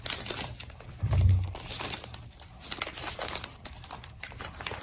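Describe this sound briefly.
Thin clear plastic wrapping crinkling and tearing in irregular bursts as it is pulled off a pair of sunglasses.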